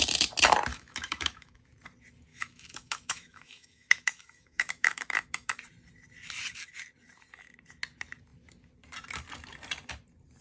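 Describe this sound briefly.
Toy play-food pieces held together by hook-and-loop strips being cut with a toy plastic knife and pulled apart, giving a series of short rasping tears, with light plastic clicks and taps between them.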